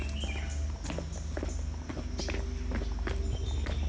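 Footsteps of people walking down stone steps and along a garden path, a few sharp steps standing out, over a steady low rumble on the microphone.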